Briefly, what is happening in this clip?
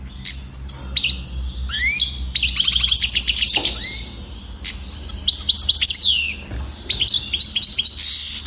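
European goldfinch singing: a long run of twittering phrases, quick rising chirps mixed with several fast, dry, rattling trills, broken by short pauses.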